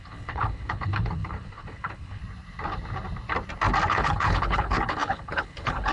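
Close-up clicking and rustling as a pomsky puppy chews a rubber ball and brushes its fur against the microphone, over a low rumble. The rustling gets louder and denser about three and a half seconds in.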